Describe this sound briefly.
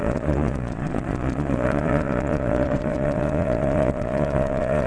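Honda CB600F Hornet's inline-four engine heard from the rider's seat.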